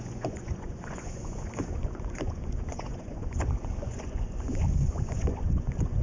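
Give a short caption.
Wind buffeting the microphone and lake water lapping against a boat, with small scattered clicks and splashes.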